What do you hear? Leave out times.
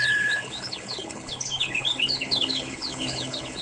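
Kecial kuning (a yellow white-eye) chattering in repeated bouts of rapid, high, scratchy notes, with a few short clear whistled notes between bouts: a busy bird-lure (pikat) recording.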